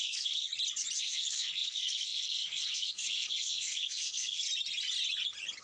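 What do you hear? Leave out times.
A large flock of budgerigars chattering, many high-pitched chirps and squawks overlapping without a break apart from a few brief lulls.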